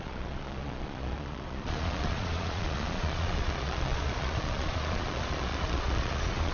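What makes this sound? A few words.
river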